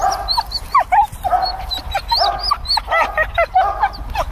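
Dog whining and yipping with excitement: many short, high cries that rise and fall in pitch, in quick succession. It is the sound of a dog overjoyed at going for a walk.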